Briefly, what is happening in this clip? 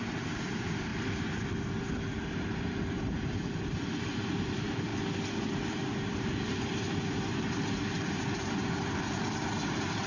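Rice combine harvester (WD102) running steadily while it cuts and threshes ripe rice: a continuous engine and machinery drone with a steady hum, rising a little in loudness as it comes closer.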